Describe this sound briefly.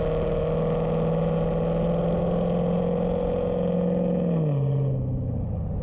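Camaro's LS V8 with a Texas Speed stage 1 VVT cam, running on the road.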